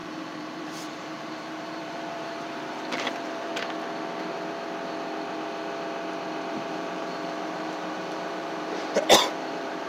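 A steady mechanical hum of a nearby motor runs throughout. A few light handling knocks come in the middle, and a brief throat sound from a person, like a cough or throat clearing, comes near the end.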